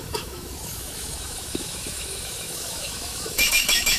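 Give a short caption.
Hammer blows on a steel punch against a steel drum-brake shoe, each strike a sharp, ringing metallic clink.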